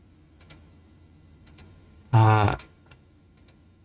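A few light clicks, mostly in pairs, from a computer keyboard or mouse at the desk. About halfway through there is a brief voiced sound, a short hum or syllable.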